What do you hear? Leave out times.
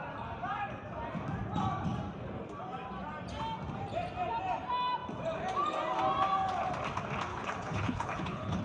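A basketball being dribbled on a hardwood gym floor during play, repeated bounces echoing in the gym, under a steady background of crowd and player voices.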